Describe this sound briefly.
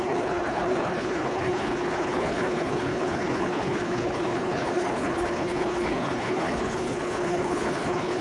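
Amtrak Northeast Regional stainless-steel passenger cars rolling past on the platform track.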